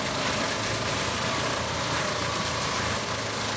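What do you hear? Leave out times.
Tractor engine running under load while a Hualand 0890 round baler with cutter picks up and chops dry cornstalks: a steady mix of engine and machinery noise with a faint steady whine.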